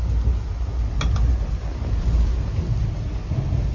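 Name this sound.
vehicle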